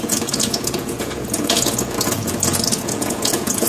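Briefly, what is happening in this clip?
Tap water running into a stainless steel sink, splashing over hands as they rinse and pick at raw offal, with small irregular splatters throughout.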